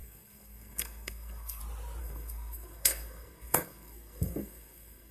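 Plastic back cover of a smartphone being unclipped and pried off: a series of sharp clicks and snaps, the two loudest past the middle, over low handling rumble.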